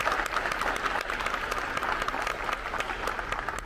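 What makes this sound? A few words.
applause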